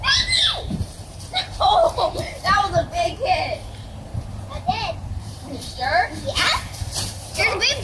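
Children's high voices calling out and exclaiming in short stretches, with no clear words, loudest near the end.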